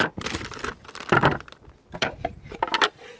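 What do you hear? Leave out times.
Handling noises of camping gear.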